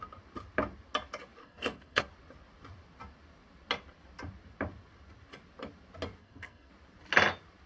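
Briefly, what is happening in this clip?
Metal paint tin opener prying around the rim of a steel paint tin lid, making a run of irregular sharp metal clicks and taps.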